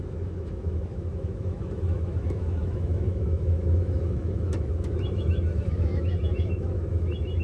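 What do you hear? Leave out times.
Busy street ambience: a steady low engine-like rumble from traffic, with voices and a few sharp clicks.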